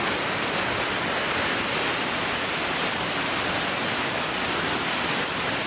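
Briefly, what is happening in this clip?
Waterfall cascading down a rock face into a pool.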